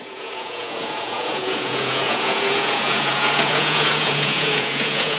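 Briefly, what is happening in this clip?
N-scale model train running past close by: the locomotive's small electric motor humming with a steady whine, and the wheels rattling over the track.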